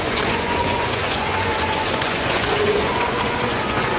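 Steady rain falling on a paved courtyard, an even hiss with scattered close drop ticks.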